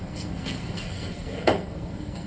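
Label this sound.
sandpaper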